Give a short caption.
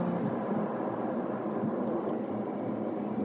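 A car driving, heard from inside the cabin: steady engine and tyre noise, with a hum whose pitch shifts up and down in steps.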